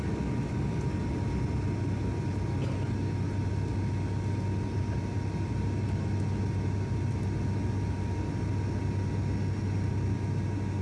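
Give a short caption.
Cabin noise inside an ATR 72 turboprop airliner on its landing approach: the steady drone of its twin Pratt & Whitney PW127 engines and six-blade propellers.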